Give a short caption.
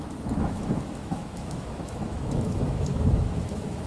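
Rain falling.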